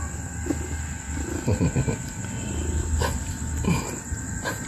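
Domestic black cat making low rumbling sounds that come and go, with a few short, louder sounds falling in pitch in between.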